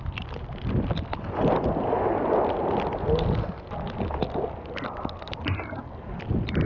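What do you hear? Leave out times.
Swimming-pool water splashing and sloshing as a person swims, heard from a camera at the water's surface.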